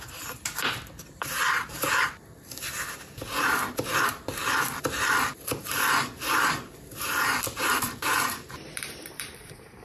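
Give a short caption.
Kitchen knife cutting carrots on a wooden cutting board.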